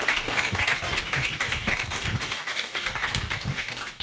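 Audience applauding, many hands clapping together, thinning out near the end.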